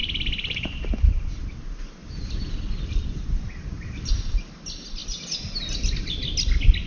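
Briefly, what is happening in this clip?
Birds calling: several rapid, buzzy trills and many short, sharp high chirps repeating throughout, over a faint low rumble of outdoor background noise.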